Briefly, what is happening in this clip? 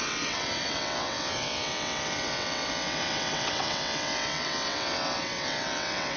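Electric dog grooming clipper fitted with a #4 blade running steadily, a constant buzz as it skims the coat off a West Highland White Terrier's sides.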